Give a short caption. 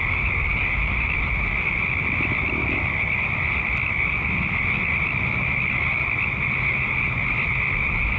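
A large chorus of many frogs calling together, a dense, steady, high-pitched chorus that never lets up.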